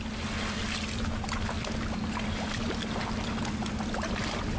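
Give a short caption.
A schooner under engine: a steady low engine drone with water rushing along the hull and wind noise.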